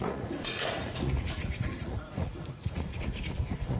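Handling noises on a work table: light rubbing with scattered clicks and clinks of utensils, the loudest a single sharp click about two-thirds of a second in.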